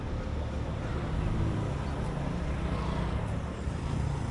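Steady low rumble and hiss of road traffic, the hum of passing and idling vehicle engines.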